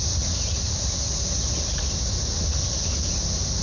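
A steady, high insect chorus of crickets or cicadas, with wind rumbling on the microphone.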